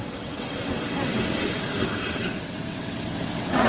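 Workshop machinery running with a steady noise and a thin, high steady whine, getting quieter about two and a half seconds in.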